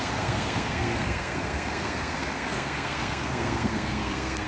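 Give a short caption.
City road traffic noise, a steady wash of passing cars.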